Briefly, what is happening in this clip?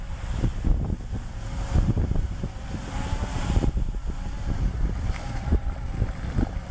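Wheeled excavator's diesel engine running under load, driving a rotary ditch-cleaning attachment that flings mud and water out of a ditch, with wind buffeting the microphone.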